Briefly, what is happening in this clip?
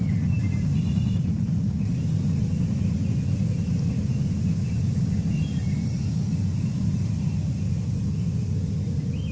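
Steady low rumble of outdoor ambience with a soft hiss above it, and a few brief high chirps scattered through.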